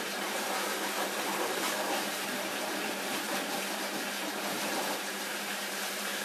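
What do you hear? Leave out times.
Pressure washer running: a steady motor hum under the hiss and spatter of the water jet on a car body.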